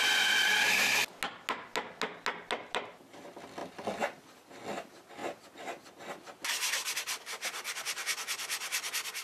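Bandsaw cutting through a block of wood, running with a steady pitched whine that stops abruptly about a second in. Then come seven sharp knocks, about four a second, and the softer scraping of a gouge hollowing a wooden ladle bowl. Last come about three seconds of fast rhythmic rubbing strokes on wood, which cut off near the end and leave a faint steady hiss.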